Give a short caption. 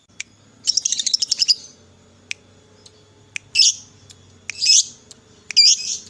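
Lovebird "ngekek".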